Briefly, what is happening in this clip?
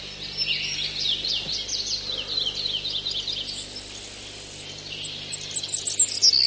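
Small birds chirping and singing, many quick falling chirps.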